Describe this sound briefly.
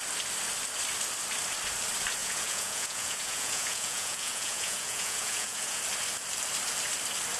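Heavy rain falling in a steady downpour, with runoff streaming off a roof edge onto the concrete and ground below.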